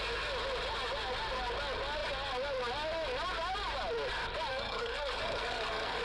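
CB radio receiving on channel 11: voices of distant stations come through its speaker thin and distorted, overlapping and hard to make out, over a steady low hum and static.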